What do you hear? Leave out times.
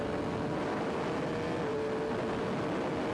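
Suzuki GSX-R K6 sportbike's inline-four engine accelerating hard under heavy wind rush.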